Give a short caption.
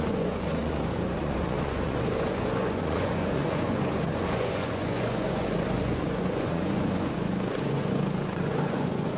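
Bell 429 twin-turbine helicopter running, its turbines and main rotor making a steady loud noise.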